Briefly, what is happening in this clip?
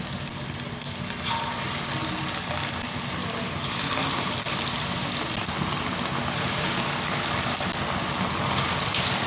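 Onion pakoras in gram-flour batter deep-frying in hot oil in an aluminium kadhai: a steady sizzle with many scattered crackles and pops.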